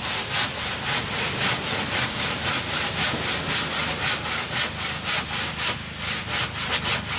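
Handsaw cutting through a wooden plank in quick, even strokes, about three a second, with a brief break about five and a half seconds in.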